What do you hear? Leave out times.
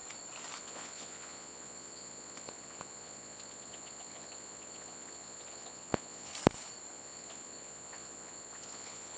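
Steady high-pitched drone of rainforest insects (cicadas or crickets) at two fixed pitches, with dry leaf litter and palm fronds crackling and snapping.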